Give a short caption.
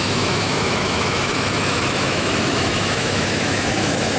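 Engine-driven pressure washer running on low throttle, just off idle, its wide-angle spray from the hand lance hissing steadily against wooden fence boards.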